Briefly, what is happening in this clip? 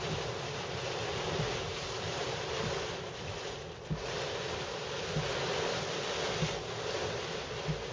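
Heavy rain falling on a car's roof and windshield, heard from inside the cabin as a steady rush of noise.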